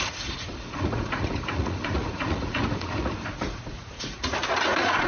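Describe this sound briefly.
A WEN benchtop thickness planer being handled and adjusted by hand with its motor off: the height-adjustment crank turning, with scattered clicks and knocks.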